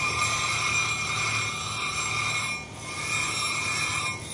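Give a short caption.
Steel knife blade being ground on a spinning motor-driven abrasive grinding wheel: a steady, high-pitched grinding screech over the motor's run. The sound changes abruptly several times, as the lower hum drops in and out.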